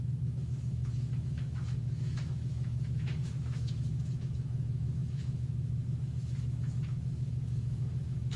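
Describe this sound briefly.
Classroom room tone: a steady low hum, with faint scattered clicks and rustles over it.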